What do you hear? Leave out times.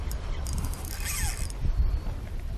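A hooked freshwater drum thrashing and splashing at the water's surface: a long burst of splashing.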